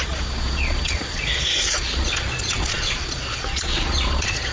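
Birds chirping over a steady outdoor background. There are a few sharp small clicks and a short rustle about one and a half seconds in, as cooked duck meat is pulled apart by hand.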